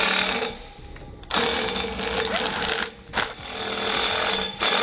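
Power driver running a number 12 self-tapping screw into the trailer's metal frame in about four bursts with brief pauses between them, fastening a brake-line T fitting.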